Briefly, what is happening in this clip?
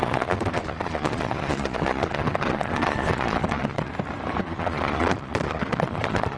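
A dense barrage of aerial fireworks: bangs and crackles follow one another in rapid, unbroken succession.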